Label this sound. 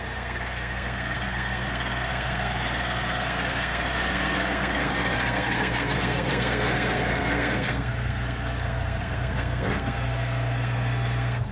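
tractor engine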